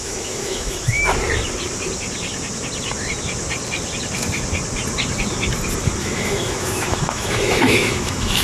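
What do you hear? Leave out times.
Small clicks and rattles of shells and pebbles being handled and sifted by hand, over a steady high background hiss.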